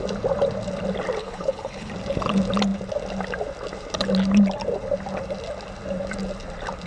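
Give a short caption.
Seawater sloshing, splashing and bubbling around a camera held at the surface and dipped just under it, with irregular surges and small clicks.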